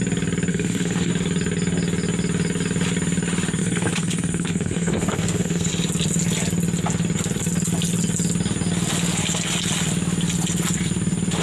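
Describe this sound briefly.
A steady, unbroken low engine drone, with a thin steady high tone above it and a few faint clicks.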